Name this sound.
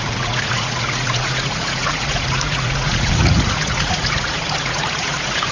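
stream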